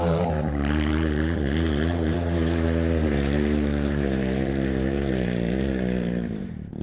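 Dirt bike engine revving hard under load on a steep hill climb, its pitch rising and falling as the throttle is worked. It drops away briefly about six and a half seconds in, then revs up again.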